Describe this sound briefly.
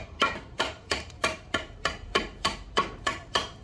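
Hand saw rasping through a rosewood axe-handle blank.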